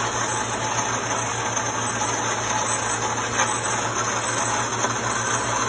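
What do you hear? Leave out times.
Electric winch motor of a DIY ladder hoist running steadily under its hand-held manual control, moving the carriage along the ladder.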